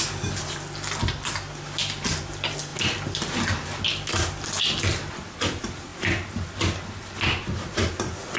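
Hands kneading soft yeast dough in a glass bowl: a run of short, sharp smacks, about two a second, in an uneven rhythm.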